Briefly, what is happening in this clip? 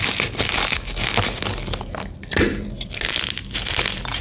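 Blocks of gym chalk being squeezed and crumbled by hand: dense crisp crunching and crackling as the chalk breaks into crumbs and powder.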